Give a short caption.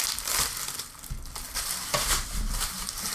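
Plastic shrink-wrap being torn and pulled off a sealed cardboard trading-card box, crinkling and crackling irregularly.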